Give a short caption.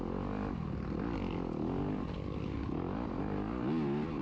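Dirt bike engine ridden hard, its pitch climbing and dropping over and over as the rider twists the throttle and shifts. Heard close up from an onboard camera.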